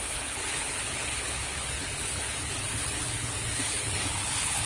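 Moderate rain shower falling steadily.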